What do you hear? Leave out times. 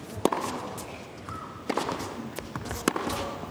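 Tennis ball struck back and forth by rackets in a baseline rally.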